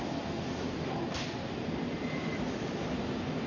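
Nankai 1000 series electric train at a station platform: a steady rumble, with one short hiss about a second in.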